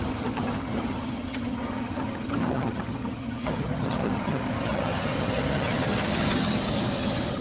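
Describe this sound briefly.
Mack garbage truck with a Heil automated side-loader body working its stops.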